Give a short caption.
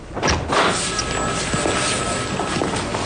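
A door is opened.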